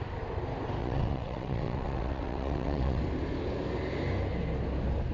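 Steady city street traffic: the engines of a bus and a small truck running close by, heard as an even low rumble.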